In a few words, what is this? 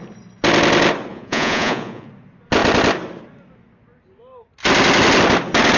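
machine gun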